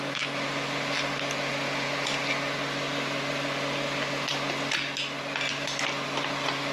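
Scattered sharp clicks and clacks from the shift lever and detents of a freshly rebuilt Borg-Warner T5 five-speed manual transmission as it is shifted from fourth toward fifth gear, more of them in the second half. A steady hum runs underneath.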